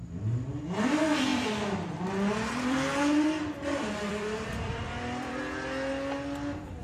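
Two VW Golfs, a Mark II and a Mark I, launching off a drag strip start line about half a second in. Their engines rev hard, the pitch dropping back at each gear change, then steadier and fading as they run away down the track.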